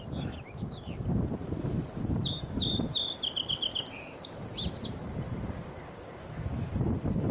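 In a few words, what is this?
bird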